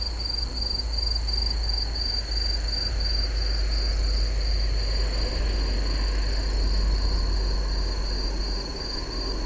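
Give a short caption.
Crickets chirping in a steady chorus, a high, fast-pulsing trill.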